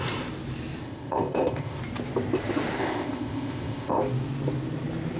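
Light metal clinks and knocks as the aluminium cylinder head of a Harley-Davidson 80 cubic inch Evolution V-twin is handled into place on the cylinder. There are a few sharp clinks: two close together about one and a half seconds in, a few softer ones after, and another near the four-second mark.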